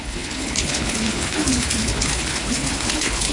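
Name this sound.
rain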